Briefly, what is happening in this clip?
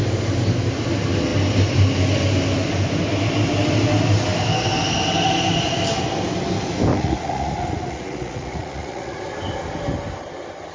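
Elizabeth line Class 345 electric train pulling out of the platform.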